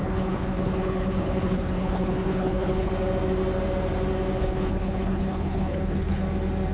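Engine and hydraulics of a pile-pressing rig running steadily with an even, unbroken hum.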